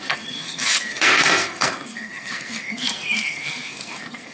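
A few sharp clicks and a short rustling burst of handling noise about a second in, with birds chirping faintly in the background.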